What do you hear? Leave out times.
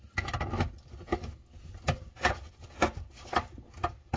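Faucet mounting nut being unscrewed by hand from its shank under a kitchen sink.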